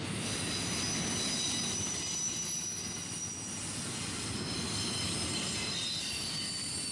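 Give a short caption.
Intermodal freight cars rolling past on curved track: a steady heavy rumble of steel wheels on rail.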